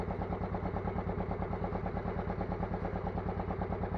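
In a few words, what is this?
boat engine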